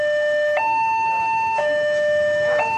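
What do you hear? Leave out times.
Railway level-crossing warning siren from a horn loudspeaker on the crossing post, sounding a two-tone hi-lo pattern.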